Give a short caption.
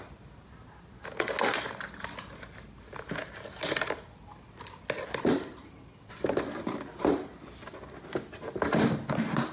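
Handling noise.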